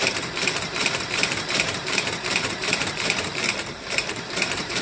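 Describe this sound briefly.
Outsole stitching machine sewing a boot's new sole to its welt.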